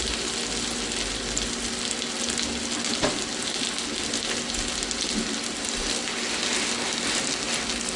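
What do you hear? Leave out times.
Halibut steaks and cherry tomatoes sizzling in garlic butter in a frying pan: a steady crackle with scattered small pops.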